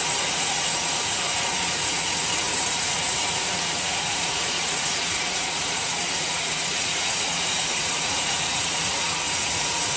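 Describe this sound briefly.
Homemade band sawmill's blade cutting lengthwise through a coconut palm log: a steady, high hiss from the saw in the wood over the running machine, holding an even level throughout the cut.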